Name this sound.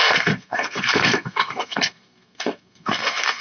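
card packaging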